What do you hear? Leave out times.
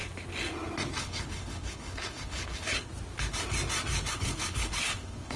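Soft pastel stick stroked and rubbed across textured watercolour paper: faint scratchy strokes.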